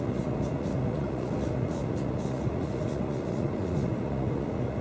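Dry-erase marker writing on a whiteboard: a quick run of short scratching strokes as letters are formed, over a steady low room hum.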